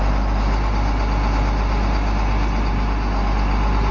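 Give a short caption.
Caterpillar 3126 inline-six turbo diesel engine of a Chevrolet C7500 truck running at a steady speed.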